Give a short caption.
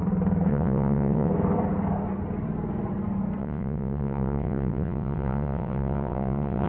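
Sikorsky S-92 helicopter flying past, its rotor and twin turboshaft engines making a steady low drone.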